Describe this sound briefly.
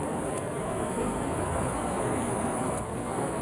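Rain falling hard onto a wet street and splashing in puddles: a steady, dense hiss.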